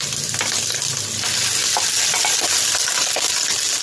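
Chopped hotdog, ham and mixed vegetables sizzling steadily in a little olive oil in a non-stick pan as leftover cooked rice is tipped in, with scattered small ticks and a few louder spatula taps near the end.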